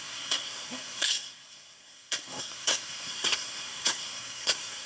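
Regular strikes of a garden hand tool chopping into soft, rain-soaked soil to loosen a vegetable bed, a little under two strokes a second, with a short break about one and a half seconds in.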